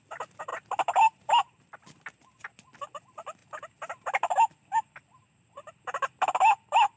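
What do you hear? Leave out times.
White-breasted waterhen calling.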